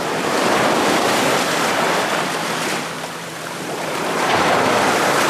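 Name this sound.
ocean waves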